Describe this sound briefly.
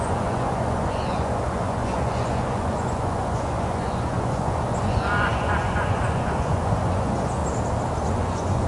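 Small birds chirping now and then in the trees.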